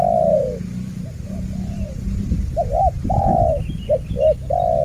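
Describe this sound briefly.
Spotted doves cooing in about four phrases, each a few short coos ending in one longer falling coo, over a low steady rumble.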